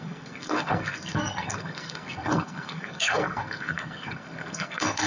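Beef cooking down in its own juices in an aluminium pot: irregular wet bubbling and squelching sounds, a few each second.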